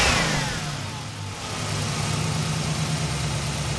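Chevrolet Avalanche pickup's V8 engine cutting in suddenly, loudest in the first second with a falling whine, then running at a steady low idle.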